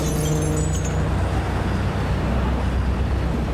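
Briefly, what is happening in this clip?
Vehicle engines and road noise at highway speed: a steady low engine drone under a constant rush of road and wind noise.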